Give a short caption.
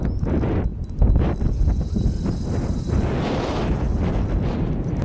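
Spinning reel worked while a hooked fish pulls on the bent rod: its mechanism clicks and whirs over a steady low rumble of wind on the microphone.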